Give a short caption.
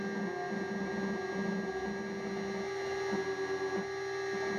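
Homemade CNC router running a 3D carving pass.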